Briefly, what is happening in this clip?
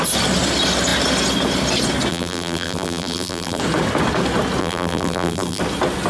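Kobelco ED160 Bladerunner crawler excavator running, its diesel engine humming steadily under a dense metallic clatter of steel tracks and working parts as it moves and swings its boom and tiltrotator bucket, with a few sharp clanks along the way.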